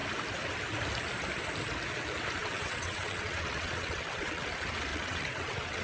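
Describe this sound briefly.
Steady rush of a river running over rocks and boulders.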